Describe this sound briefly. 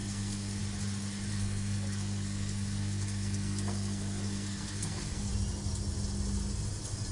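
Washing machine running a spin, its high motor whine falling slowly and steadily in pitch as the drum slows, over a steady low hum.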